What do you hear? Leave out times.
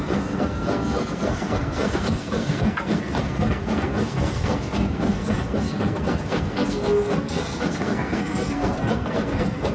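A steam train on the move, heard from an open carriage window: a steady, rapid run of clicks and beats from the wheels on the rail joints and the exhaust of the working locomotive, a Taff Vale Railway O2 tank engine, over a low rumble.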